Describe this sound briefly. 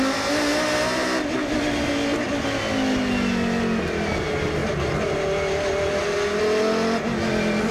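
Volvo 850 BTCC touring car's naturally aspirated 2-litre five-cylinder race engine driven hard on track. Revs climb and fall again and again as it accelerates, shifts and slows for corners.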